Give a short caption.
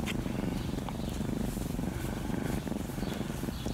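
Colorpoint cat purring steadily and softly, close up while being stroked.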